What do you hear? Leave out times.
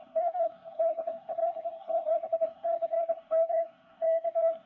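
Morse code (CW) signal from the C5DL DXpedition received on a Yaesu FT-991 transceiver on the 15 m band: a steady mid-pitched tone keyed on and off in fast dots and dashes over faint band hiss.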